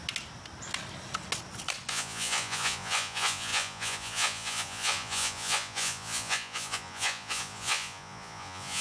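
A quick run of sharp clicks, about two or three a second and irregular, from a Daisy BB gun's action being worked by hand.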